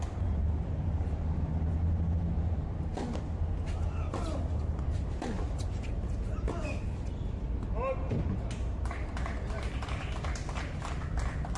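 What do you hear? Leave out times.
Tennis ball struck by rackets during points on an outdoor hard court.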